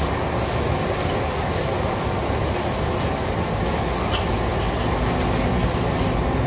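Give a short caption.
Steady rumble of road traffic with a low engine hum running under it. A few light crinkles come from a plastic bag of crackers being handled.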